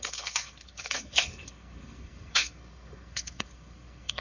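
Wax-paper wrapper of a 1991 Fleer basketball card pack crinkling and rustling as the cards are pulled out of it, for about the first second and a half. This is followed by a few soft, separate clicks as the stack of cards is handled.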